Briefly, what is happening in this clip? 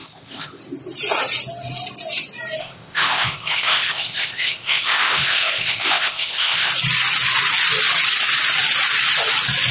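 Clear plastic bag crinkling and plastic raffia rustling as the bag is gathered and tied around a plant pot, with many small sharp crackles.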